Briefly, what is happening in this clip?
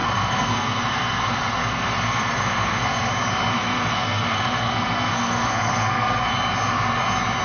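Handheld electric heat gun blowing steadily, with a faint high whine over the rush of air.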